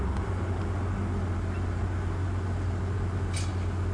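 Steady low rumble of a motor vehicle, with a short hiss about three and a half seconds in.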